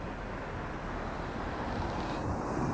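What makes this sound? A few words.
street traffic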